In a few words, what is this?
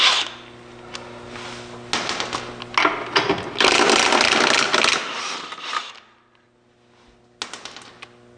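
impact wrench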